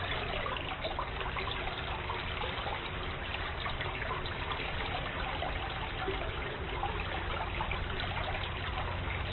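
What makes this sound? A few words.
water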